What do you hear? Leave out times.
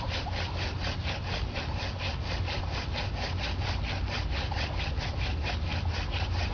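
Hand-drill friction fire: a dog fennel spindle spun back and forth between gloved palms, grinding in the notch of a sabal palm hearth board with a fast, steady rhythmic rasp.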